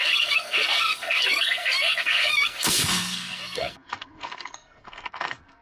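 A group of coyotes yipping and howling, many wavering high voices overlapping, cut short by one rifle shot about two and a half seconds in, the loudest sound, with a brief echo. A few light clicks follow.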